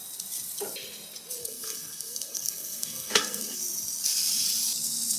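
Food sizzling faintly on a small charcoal grill, with two sharp clicks of metal tongs against the grate as vegetables and bread are laid on, the second about three seconds in the louder; the sizzle grows louder near the end.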